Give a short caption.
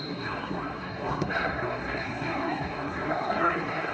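Voices and chatter echoing in a gymnasium.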